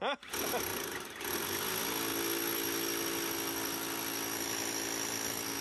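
Corded SDS rotary hammer drill starting up about half a second in and running steadily, its hammer action chattering as it drills into a concrete wall panel; a brief shout comes just before it starts.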